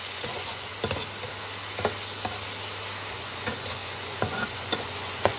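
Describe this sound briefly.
Onion paste frying in hot oil in a pan: a steady sizzle, with frequent clicks and taps of a spatula stirring against the pan.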